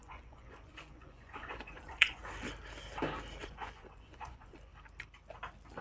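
Fingers mixing rice and curry on a steel plate: soft squishing and small scattered clicks of fingertips and nails on the metal, with one sharp click a little before the middle.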